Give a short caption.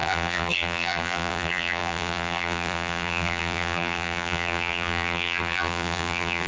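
A flock of young broiler chickens cheeping, with flurries of wing flapping as birds are grabbed by hand.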